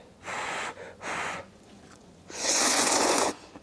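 A person blows twice on a lift of hot instant cup ramen noodles, then slurps them noisily in long drawn-in pulls.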